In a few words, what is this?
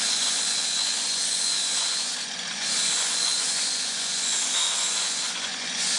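angle grinder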